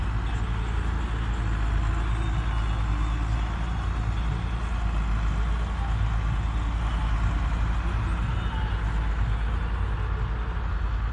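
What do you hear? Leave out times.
Massey Ferguson 375 tractor's diesel engine running steadily as it pulls an implement through loose soil.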